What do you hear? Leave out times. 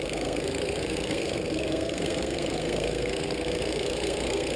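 Go-kart engine running under load, heard from the driver's seat, its pitch rising and falling with the kart's speed.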